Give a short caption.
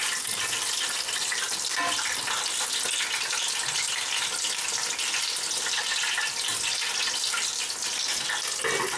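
Breaded chicken frying in hot oil in a pan: a steady crackling sizzle.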